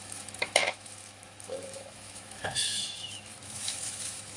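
Clear plastic takeaway bag of soup crinkling and rustling as it is handled, with a sharp crackle just under a second in and more rustling around three seconds in and near the end, over a steady low hum.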